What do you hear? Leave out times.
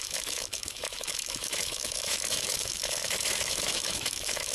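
Cyclocross bike tyres crunching and crackling over a dry dirt and gravel trail, with the bike rattling, picked up by a bike-mounted camera's microphone.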